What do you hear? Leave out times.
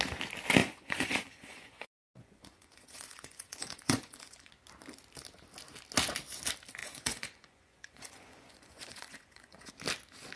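Stitched white cloth wrapping being cut with scissors and torn away from a taped cardboard parcel, with paper and packing tape crinkling as it is pulled open.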